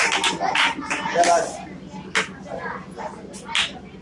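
Hand clapping at about three claps a second that stops after the first second, followed by a few scattered claps, with children's voices in between.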